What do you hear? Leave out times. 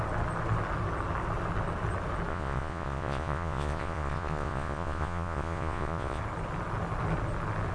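Steady low rumble of a bicycle ride through city streets.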